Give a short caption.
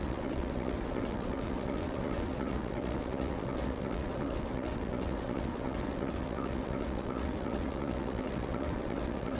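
Czechoslovak class 749/751 ('zamračená') diesel locomotive standing with its engine running at idle: a loud, steady diesel sound with a fast, even beat.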